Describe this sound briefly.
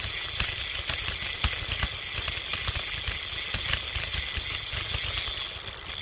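Bicycle riding fast over a rippled dirt road: wind buffeting the handlebar-mounted microphone and a steady rattly tyre rumble.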